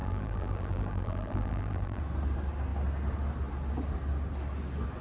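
Steady low rumble over a background hiss, with no distinct events.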